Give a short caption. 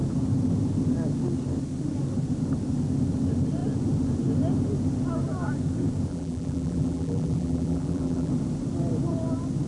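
Steady low drone of a moving RV motorhome heard from inside the cabin, its engine and road noise, with faint voices talking now and then.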